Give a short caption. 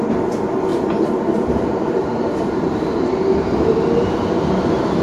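Interior running noise of a Frankfurt Pt-type tram car in motion, a steady rumble and rattle from the passenger compartment.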